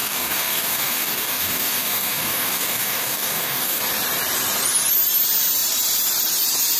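Refrigerant hissing steadily out through a service hose from an air conditioner's outdoor unit, vented to empty the system before the compressor is replaced. A thin high whistle rises in about four and a half seconds in and holds.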